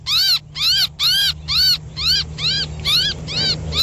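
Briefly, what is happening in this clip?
Distress calls of a young bird crying for help.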